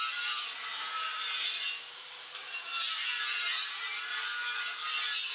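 Compressed-air spray-painting rig hissing steadily, with a steady hum underneath; the hiss eases briefly about two seconds in.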